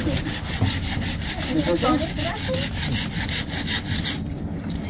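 Rhythmic rasping strokes, about three or four a second, stopping about four seconds in.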